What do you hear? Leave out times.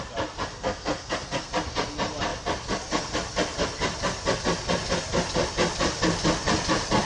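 GWR pannier tank locomotive 9681, an 0-6-0 tank engine, working a train past.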